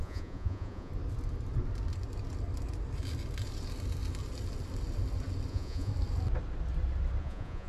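A gas hob burner being lit under a frying pan: a hiss of gas for about three seconds that ends in a click. Soft handling of fish fillets in the pan and a steady low hum run underneath.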